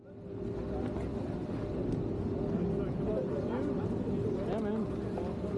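Steady mechanical hum of a ski chairlift with a constant tone over a low rumble, fading in at the start, with people's voices talking in the background.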